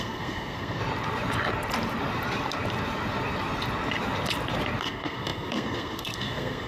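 A person eating close to the microphone: chewing, with a cluster of sharp clicks and taps of a plastic spoon against a plastic food container about five seconds in.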